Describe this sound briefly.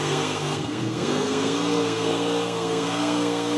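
Mega truck engine running hard under load while pulling a weight sled. Its pitch holds steady.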